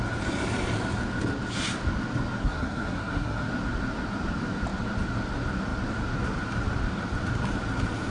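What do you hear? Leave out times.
A steady low mechanical rumble with a constant high whine, like a motor running, with a few light clicks.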